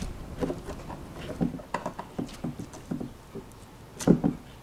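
Scattered light clicks and taps of an OO gauge model railway point being handled and seated on the baseboard, with a couple of louder taps about four seconds in.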